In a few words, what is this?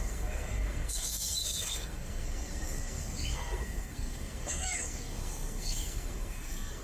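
cat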